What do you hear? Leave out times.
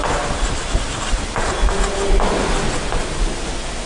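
Chalk writing on a blackboard: faint, scattered scratches and taps of the chalk.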